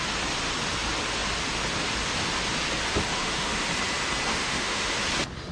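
Heavy rain pouring steadily, a dense even hiss. It stops abruptly about five and a half seconds in, leaving a much quieter background.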